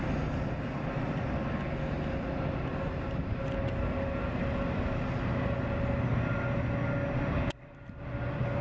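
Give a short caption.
Metra bilevel commuter coaches rolling past close by, steel wheels rumbling on the rails with thin, high wheel squeal drifting in and out.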